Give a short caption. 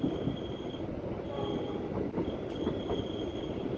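Train running, heard from aboard with a steady rumble of wheels on rail.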